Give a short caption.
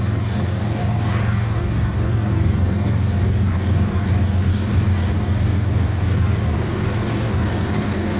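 GE Evolution Series (GEVO) diesel locomotives at the head of a six-unit lash-up, working hard up a grade as they pass close by: a loud, steady, low engine drone with the rumble of wheels on rail.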